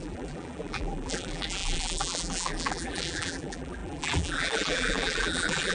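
Stiff baseball cards being flicked and slid one by one through a handheld stack, giving faint scattered clicks and light rustling. About four seconds in the clicks come faster and a faint steady high tone sounds with them for about two seconds.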